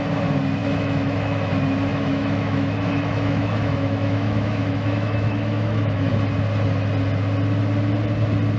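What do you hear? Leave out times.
John Deere 8800i self-propelled forage harvester chopping grass, with a tractor running alongside.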